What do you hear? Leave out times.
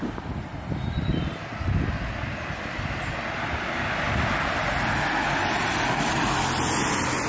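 A car driving past on the street.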